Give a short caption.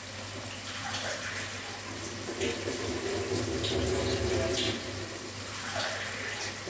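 Sugar syrup boiling hard in a wok, bubbling with irregular small pops, over a low steady hum.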